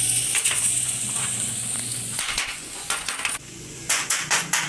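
Kitchen utensils and metal trays being handled on a table: scattered clicks and knocks, one louder knock about halfway through, then a quick run of evenly spaced clicks near the end, over a steady low hum.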